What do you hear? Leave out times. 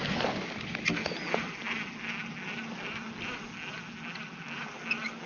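An insect buzzing close by, a steady hum.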